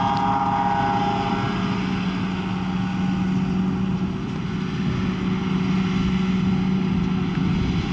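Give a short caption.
John Deere 7750i self-propelled forage harvester running steadily under load as it picks up and chops grass for silage, with the tractor hauling the trailer alongside adding its own engine sound.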